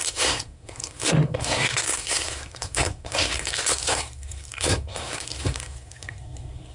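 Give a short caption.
Thick fluffy slime with foam beads being squeezed, stretched and pulled apart by hand, giving irregular sticky crackling and tearing sounds.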